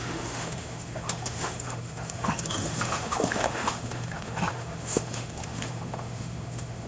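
Dogs whining and panting as one dog swims in a pool, with light splashing from its paddling.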